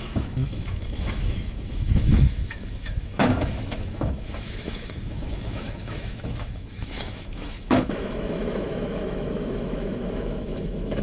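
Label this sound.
gas torch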